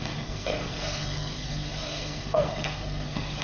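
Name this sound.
frying onions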